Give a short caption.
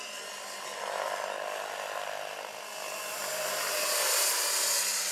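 Large electric scale model helicopter, a Vario SA-341/342 Gazelle with a 2.36 m rotor, flying a low pass.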